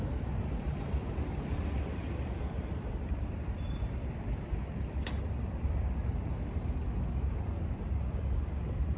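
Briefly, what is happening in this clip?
Steady city traffic noise, a low even rumble of road vehicles.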